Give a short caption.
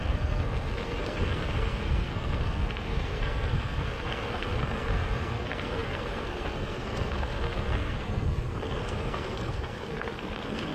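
Mountain bike rolling fast over a gravel trail: a steady crunching rush of tyres on loose stones, with a deep rumble underneath.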